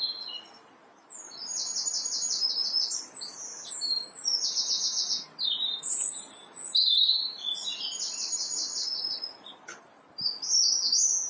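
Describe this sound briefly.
European robin singing.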